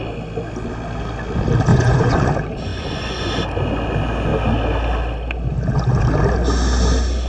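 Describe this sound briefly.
Scuba breathing heard underwater.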